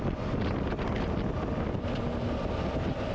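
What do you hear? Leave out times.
Jet boat under way at speed on a river: a steady engine drone with the rush of water and wind over the hull.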